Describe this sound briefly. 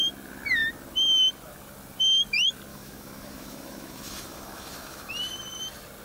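A sheepdog handler's whistle commands to a working dog: a string of short, clear whistles, some held flat, some falling or rising in pitch.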